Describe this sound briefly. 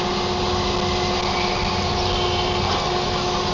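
Steady mechanical hum of a swinging-arm thrill ride's drive machinery running as its arms rotate the rider gondola, with a few steady tones over a wash of noise.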